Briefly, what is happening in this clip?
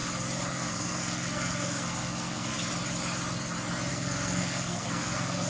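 Steady background hum and hiss that does not change, like distant traffic.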